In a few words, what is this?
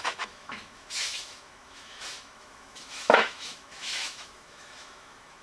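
hand sanding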